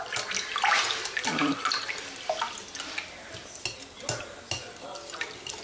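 Wire whisk beating a thin mixture of eggs, oil and milk in a glass bowl: irregular liquid sloshing with quick clicks of the wires against the glass.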